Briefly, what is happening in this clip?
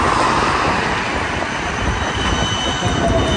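A GVB Siemens Combino low-floor tram runs into the stop and stands at the platform, with a steady rumble and hum of the tram.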